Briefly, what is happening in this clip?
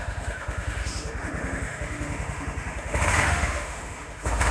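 Honda Vario 125 fuel-injected single-cylinder scooter engine idling with a steady low putter.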